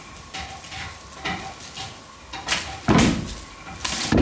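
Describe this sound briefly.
A cat's paws and body scrabbling and knocking lightly on a wooden floor as it plays with a wand toy.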